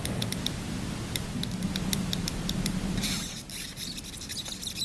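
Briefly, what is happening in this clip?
Seiko 5 Sports watch's unidirectional rotating bezel being turned by hand.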